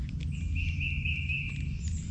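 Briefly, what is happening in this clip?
Wild birds chirping in the woods over a steady low rumble.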